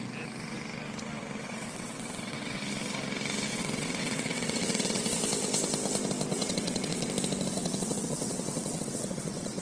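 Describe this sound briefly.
Gas engine of a radio-controlled Pitts Special model biplane running in flight, its pitch shifting as it manoeuvres.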